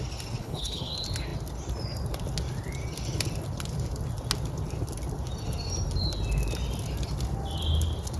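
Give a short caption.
Wood logs burning in an open brick fireplace, crackling with frequent irregular sharp pops and snaps over a steady low rumble. Birds chirp briefly now and then in the background.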